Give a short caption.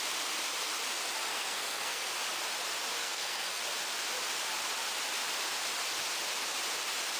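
Steady rush of river water cascading over boulders into a rock pool, a small waterfall.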